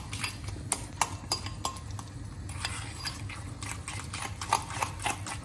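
Metal fork stirring a thick egg-yolk and cheese cream, thinned with a little starchy pasta water, in a small ceramic bowl; the tines tap and scrape against the bowl in light, irregular clicks.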